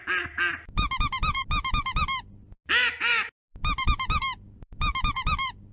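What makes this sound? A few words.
duck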